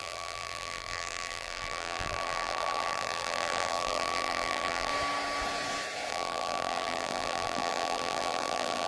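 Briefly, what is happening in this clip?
Handheld hair dryer blowing steadily, with a constant high whine over the rush of air, drying out a combi boiler's water-soaked flow sensor.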